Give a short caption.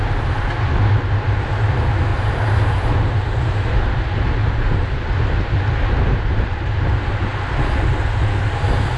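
Steady wind buffeting on the microphone of a camera mounted on a racing bicycle at race speed: a constant low rumble over an even rushing hiss.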